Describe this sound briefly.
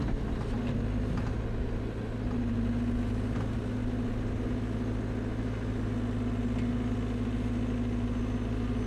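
Caterpillar backhoe loader's diesel engine running steadily while the backhoe arm works, with a constant drone. A few sharp knocks come through.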